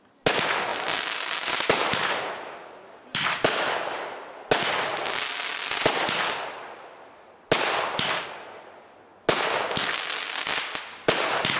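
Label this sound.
fireworks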